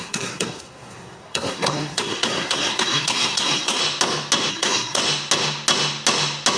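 Hammer blows on a steel chisel wedged into the split of a VW Tiguan's front hub carrier, driving it in to spread the clamp and free a rust-seized pinch bolt. Four quick metallic strikes, a short pause, then a steady run of about three to four ringing blows a second.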